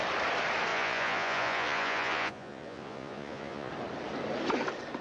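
Stadium crowd cheering and applauding after a point, loud, cutting off suddenly about two seconds in. A quieter crowd hum follows, with a couple of sharp knocks near the end.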